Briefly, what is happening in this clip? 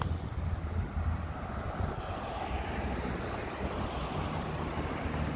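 Steady road traffic: cars passing one after another on a multi-lane road, each swelling and fading with tyre noise.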